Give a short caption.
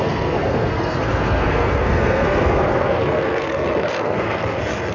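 Blue Angels F/A-18 Hornet jets flying past.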